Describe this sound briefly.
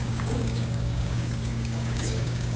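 Steady low electrical hum of the hall's sound system, with faint murmured voices in the background and scattered light knocks of footsteps on a hard floor.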